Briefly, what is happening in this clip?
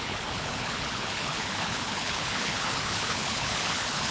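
Steady rushing of a small waterfall, with several sudden jumps in level.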